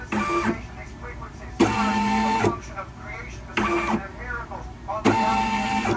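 Baby Lock Flourish embroidery machine's hoop-drive motors running in four short moves, each about half a second to a second long with pauses between, as the machine traces the outline of the design before stitching.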